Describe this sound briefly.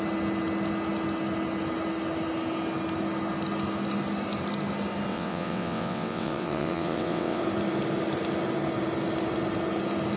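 Large engine lathe running, its tool-post cutter turning a big metal die blank: a steady hum of motor and gearing with two held tones over the rasp of the cut.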